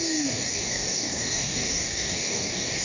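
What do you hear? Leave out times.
Rainforest ambience: insects stridulating in a constant high-pitched chorus.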